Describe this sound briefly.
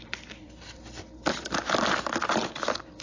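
Hard plastic toy animal figures knocking and clattering against each other as a hand rummages through a box of them: scattered sharp clicks.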